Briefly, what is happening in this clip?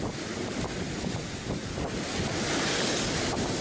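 Rough surf breaking and washing against a rocky shore, with wind buffeting the microphone.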